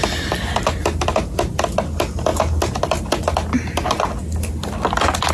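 Quick, light tapping on a toy's crinkly packaging: faint, irregular clicks, several a second.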